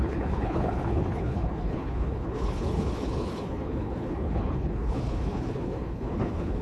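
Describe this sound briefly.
New York City subway train running along the station platform: a loud, steady noise of wheels on rail.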